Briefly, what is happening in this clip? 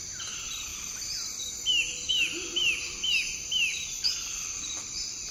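Forest ambience fading in.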